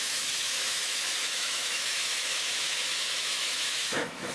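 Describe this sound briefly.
Lambton Colliery No. 29, an 0-6-2 tank steam locomotive, setting off with a loud hiss of steam from its cylinders.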